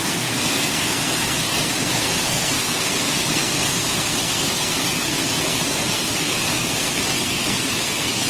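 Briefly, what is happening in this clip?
A small waterfall on the Pemigewasset River pouring into the Basin's granite pothole pool: a steady, even rush of falling water.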